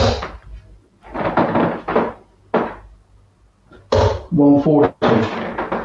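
Indistinct, unscripted speech in a small room, in short broken bursts with sudden onsets and a few knock-like sounds among them.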